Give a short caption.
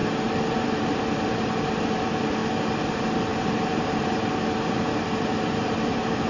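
A steady machine hum: an even hiss with a few fixed low and mid tones that do not change.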